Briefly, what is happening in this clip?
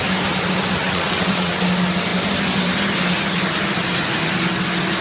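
Plastic film recycling machine with shredder, extruder and pelletizer (Dega DP-WR-85) running steadily: a continuous loud machine drone with a constant low hum.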